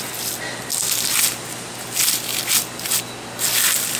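A knife cutting and tearing through raw beef and its membrane, several short wet strokes a half-second to a second apart.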